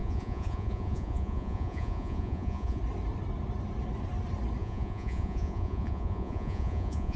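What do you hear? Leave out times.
Steady low rumble of indoor pool-room machinery, with a few constant hum tones on top.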